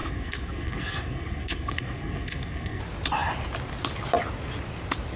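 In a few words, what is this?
campfire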